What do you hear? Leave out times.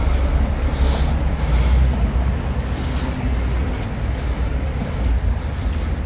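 Footsteps of a person walking in socks on wet, rough asphalt: soft scuffing steps at a steady walking pace over a low rumble.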